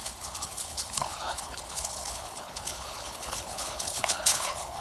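A dog's paws scuffing and crunching on a gravel path as she jumps, with her jaws snapping at a bouncing balloon: an irregular run of clicks and crunches, the sharpest about four seconds in. A steady low rumble lies underneath.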